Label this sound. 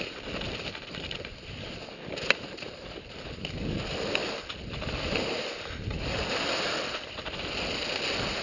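wind, skis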